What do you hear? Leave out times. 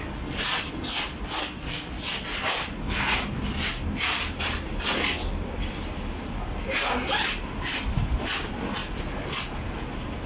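Stiff firefighter turnout-suit fabric rustling as the jackets are handled and pulled on, in a quick, irregular run of short swishes.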